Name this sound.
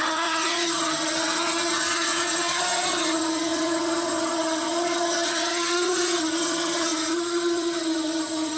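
quadcopter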